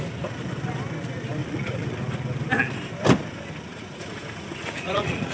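A vehicle engine idling with a steady low hum, under faint murmuring voices of a crowd. A single sharp click sounds about three seconds in.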